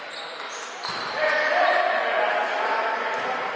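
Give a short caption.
Basketball game in a large gym hall: a ball bouncing on the court and sneakers squeaking in short high chirps, under indistinct players' voices that echo in the hall.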